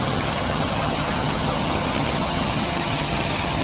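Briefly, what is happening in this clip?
Tall waterfall pouring over a sandstone cliff into a rocky gorge.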